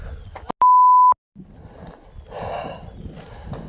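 A censor bleep: one loud, steady beep about half a second long, a little under a second in, with the sound dropping out to silence just before and after it, covering a swear word.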